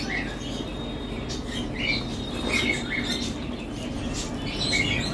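Close-miked eating sounds: wet lip smacks and chewing of rice and curry eaten by hand, a scatter of short clicks over a steady low hum.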